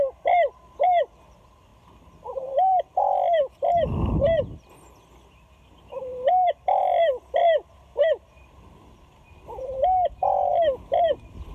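Spotted dove (tekukur) cooing: four repeated phrases, each a drawn-out coo followed by a few short coos. A brief low rumble comes about halfway through, between the second and third phrases.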